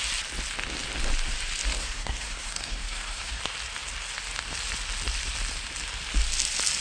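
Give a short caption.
Smoked moose meat frying in a cast iron pan over a campfire: a steady sizzle with scattered pops and crackles.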